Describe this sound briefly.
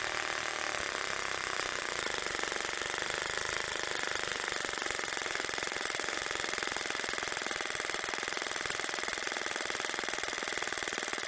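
OS FS-30 Surpass single-cylinder four-stroke glow engine running a propeller on a test stand during a performance run after a broken valve spring was replaced.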